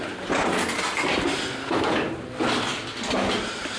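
Footsteps crunching on loose gravel and rock rubble at a steady walking pace, about five steps.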